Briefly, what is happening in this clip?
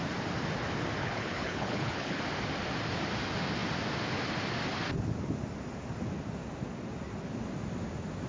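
Dam spillway discharging, a steady loud rush of water and spray, with wind buffeting the microphone.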